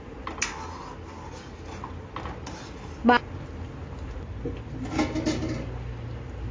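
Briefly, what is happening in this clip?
A steel spoon stirs wheat rava into boiling water in a metal kadai, scraping and clinking against the pan.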